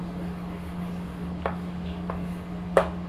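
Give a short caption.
A few scattered sharp taps.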